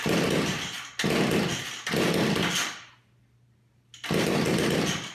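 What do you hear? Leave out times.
Old McCulloch two-stroke chainsaw being pull-started on a splash of fresh fuel with the choke closed.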